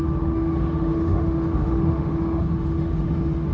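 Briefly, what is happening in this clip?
Jet airliner's engines and airframe heard from inside the cabin as the plane slows on the runway just after landing and turns off toward the taxiway: a steady rumble with a steady hum.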